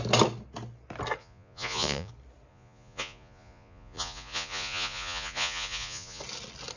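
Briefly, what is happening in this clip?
Small desk items being picked up and set down on a desktop: irregular clicks and light knocks of plastic things and pens.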